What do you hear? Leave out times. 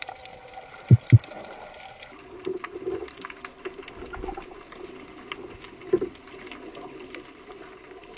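Underwater ambience picked up through a camera housing: a steady water hiss with scattered crackling clicks.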